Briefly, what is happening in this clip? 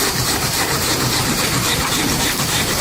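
Hand food preparation on a wooden worktable.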